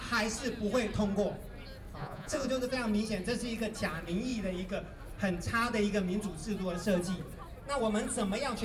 Chiang Kai-shek Memorial Hall, Taipei - Speech
Taiwan's well-known theater director, Speech against nuclear power, Zoom H4n + Soundman OKM II